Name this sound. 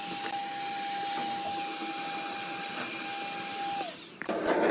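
power tool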